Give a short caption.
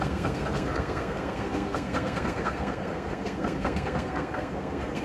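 GWR 4200-class 2-8-0 tank engine No. 4277 working uphill with a train of coaches.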